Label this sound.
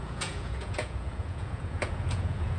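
chess pieces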